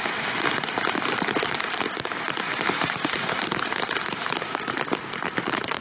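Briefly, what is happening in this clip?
Rain falling on a hard surface: a dense, continuous spatter of sharp drops.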